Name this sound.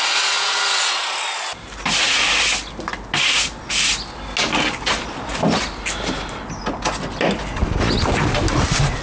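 circular saw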